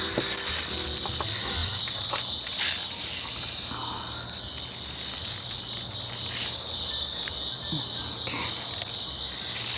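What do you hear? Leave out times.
Crickets chirping in a continuous high-pitched trill. Over it come scattered small clicks and rustles of chopsticks and plastic gloves tearing kimchi on a plate.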